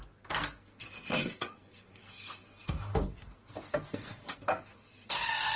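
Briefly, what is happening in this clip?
Wooden rack parts being handled and knocked against the wall and a spirit level, a string of short knocks and clicks.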